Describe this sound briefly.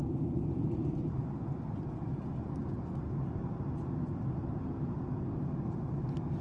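Steady low rumble from inside a moving vehicle, with a few light clicks.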